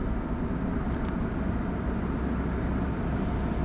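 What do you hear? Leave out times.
Automatic car wash heard from inside the car: a steady rush of water spray over the body and a low machinery rumble.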